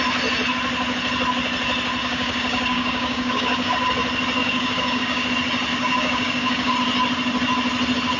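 Engine-driven band sawmill running steadily, a constant hum with a fine, rapid pulse, as a slab of log is fed through the band saw blade and sawn into a plank.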